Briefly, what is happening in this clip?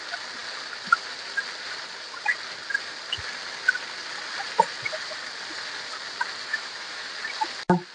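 Marinated chicken drumsticks frying in hot oil in a pan, on a flame just turned up from low: a steady sizzle with frequent sharp pops and crackles of spitting oil.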